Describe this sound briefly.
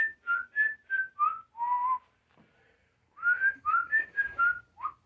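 A person whistling a tune.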